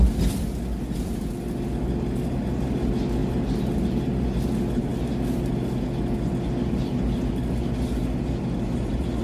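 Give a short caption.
Alexander Dennis Enviro200 Dart single-deck bus's diesel engine and drivetrain running while under way, heard from inside the passenger saloon.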